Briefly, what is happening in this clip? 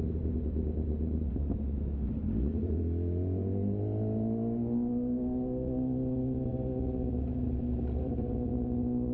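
BMW S1000RR inline-four exhaust note, heard from the rider's seat while cruising.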